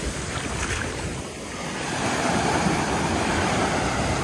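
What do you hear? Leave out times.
Ocean surf.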